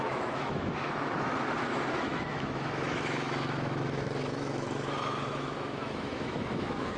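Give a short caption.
Road traffic passing close by.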